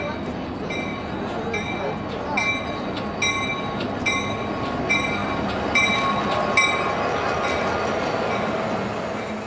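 Diesel freight locomotive running as it pulls slowly along the platform, with a bell ringing in steady strokes about one every two-thirds of a second. The bell stops about six and a half seconds in while the engine rumble goes on.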